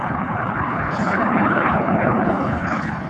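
Jet engine noise of a CF-18 Hornet in flight, from its two General Electric F404 turbofans: a steady rushing rumble with no clear pitch.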